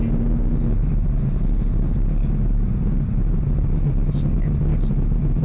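Steady road and engine rumble inside the cabin of a moving 2016 Chrysler 200C sedan, loud and even throughout.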